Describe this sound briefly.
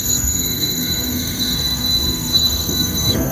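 Stepper motors of a homemade egg-painting machine whining faintly.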